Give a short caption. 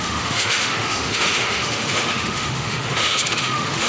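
A narrow-gauge plantation locomotive hauling tipper wagons and a tank wagon rolls past on light rail, wheels clattering over the rail joints, with a steady high whine over the running noise.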